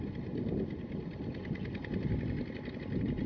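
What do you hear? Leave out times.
Walk-behind tractor's single-cylinder Kubota ZT155 diesel engine running steadily while it ploughs, with a fast, even knocking beat.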